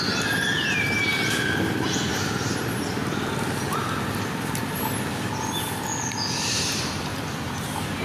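A few high animal calls that slide down in pitch, with scattered short chirps, over a steady outdoor background hiss.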